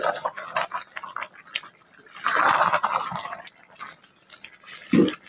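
Metal spatula stirring pulao rice, peas and potato through simmering stock in a pan, its water close to drying up. There are two stirring strokes, one right at the start and one about two and a half seconds in, with light clicks in between, and a short low thud near the end.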